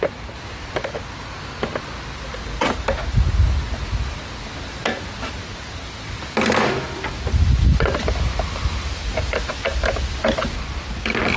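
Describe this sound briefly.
A metal hand tool clicking and scraping at the axle end and push-on spring washer in the hub of a plastic ride-on toy wheel, as the washer is worked loose. The clicks come irregularly, in clusters.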